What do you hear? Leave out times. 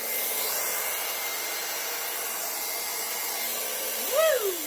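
Handheld blow dryer running steadily on its low setting, a rush of air with a faint steady hum, blowing wet acrylic paint across a canvas.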